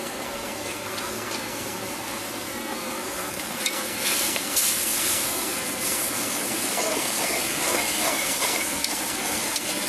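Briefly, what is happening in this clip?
Rad na gravy with vegetables bubbling and sizzling in a wok while a metal ladle stirs and scrapes against the pan in rhythmic strokes, over a steady hum.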